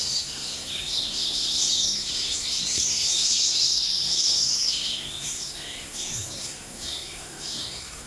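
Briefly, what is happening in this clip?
Goldfinches of the Iberian subspecies parva twittering and singing in a dense run of high, rapid chirps and trills.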